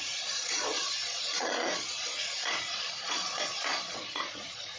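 A metal slotted spoon scrapes and knocks against an aluminium pressure cooker several times as onions, tomatoes and green chillies are stirred in hot oil. The oil sizzles steadily underneath.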